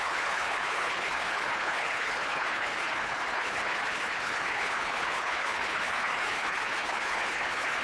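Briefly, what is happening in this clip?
Concert hall audience applauding.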